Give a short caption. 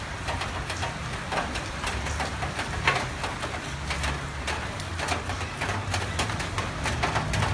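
Rain dripping and pattering on corrugated metal roofs and wet concrete, a dense scatter of small ticks, with a bird calling.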